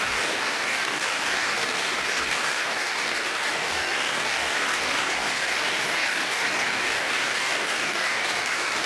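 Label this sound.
applause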